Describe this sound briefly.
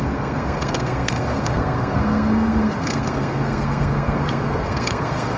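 Pruning shears snipping at a young kukui (candlenut) branch: several sharp, irregularly spaced clicks of the blades biting into and cutting the soft wood.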